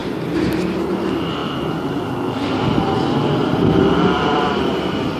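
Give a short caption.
Small two-stroke engine of a gas Go-Ped stand-up scooter buzzing at a distance.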